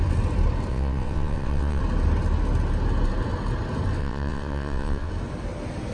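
Car running at low speed, heard from inside the cabin: a steady low engine and tyre rumble that eases off a little toward the end.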